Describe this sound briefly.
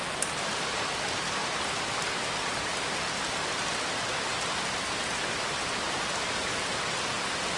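Steady rain falling, a recorded rain ambience heard as an even, unbroken hiss.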